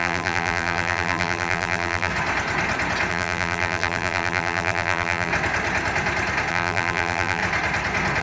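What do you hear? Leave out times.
Small diesel engine of a portable concrete mixer running steadily at idle.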